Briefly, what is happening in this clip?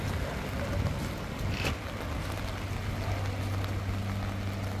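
Heavy rain pouring steadily.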